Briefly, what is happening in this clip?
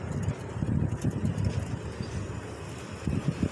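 A steady rumble of wind and road noise while riding, with motor vehicles passing several times.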